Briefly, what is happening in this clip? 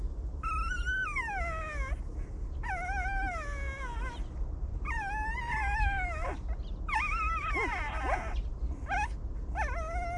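Puppies whimpering and whining.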